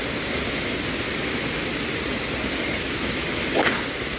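A golf club striking a teed-up ball on a tee shot: one sharp crack near the end, against faint steady background noise.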